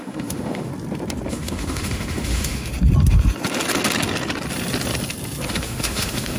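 Wind buffeting the microphone in low rumbling gusts, the strongest about three seconds in, over faint crackling from marinated vegetables cooking on a hot grill grate.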